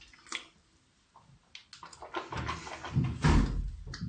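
A child rinsing his mouth with water from a cup and spitting into a bathroom sink: short wet sloshes and splashes after a quiet second, the loudest a little past three seconds in.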